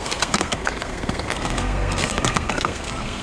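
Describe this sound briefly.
Rope clicking and rustling in gloved hands as a magnet-fishing line is hauled up hand over hand.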